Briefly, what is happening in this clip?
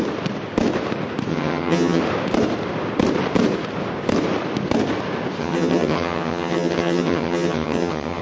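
Professional firework display: multi-shot fireworks firing and bursting in quick succession.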